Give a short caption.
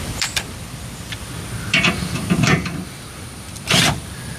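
Cordless electric drill turning the screw of a travel trailer's scissor stabilizer jack. After a few clicks and short trigger bursts.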